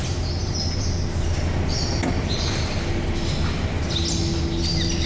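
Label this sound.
ambient noise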